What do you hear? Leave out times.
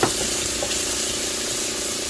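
Sliced white mushrooms sizzling as they sauté in butter in a nonstick frying pan: a steady frying hiss. A few sharp clicks cut through it.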